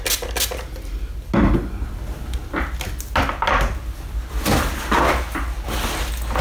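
Watercolour palette being cleaned and handled: a sharp knock about one and a half seconds in, then scattered clicks and knocks, with a soft steady hiss near the end.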